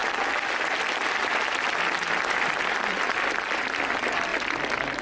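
Large football stadium crowd clapping steadily, thousands of hands at once.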